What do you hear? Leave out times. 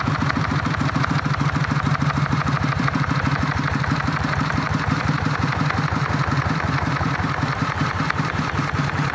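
Vikyno RV145-2 14 hp single-cylinder diesel engine running steadily, its firing beating out a rapid, even rhythm.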